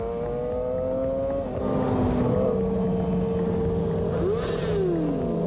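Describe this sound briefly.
Sport motorcycle engine accelerating.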